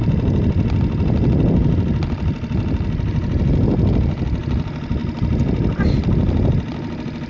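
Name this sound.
boat engine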